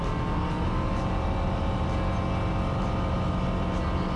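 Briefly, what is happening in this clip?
Bristell light-sport aircraft's Rotax 912 flat-four engine and propeller at takeoff power during the takeoff roll, heard from inside the cockpit.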